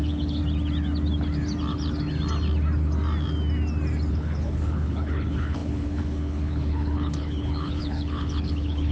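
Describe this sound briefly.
Outdoor ambience.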